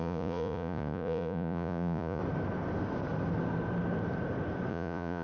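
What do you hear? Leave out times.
Street and ride noise from an electric bike moving along a city street under an elevated railway. A steady whine is held through most of it.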